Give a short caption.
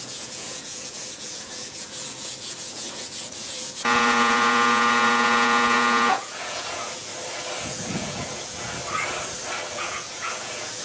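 A butane torch flame roaring steadily as it scorches the wood. It breaks off suddenly and gives way to the steady hiss of a compressed-air spray gun spraying the bench.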